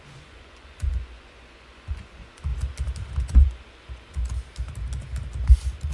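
Typing on a computer keyboard: a run of uneven key clicks, thickest from about one and a half seconds in.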